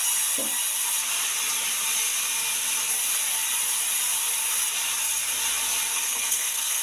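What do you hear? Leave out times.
Sawmill band saw running and cutting through a log, a steady high hiss with a thin steady whine under it and an occasional faint knock.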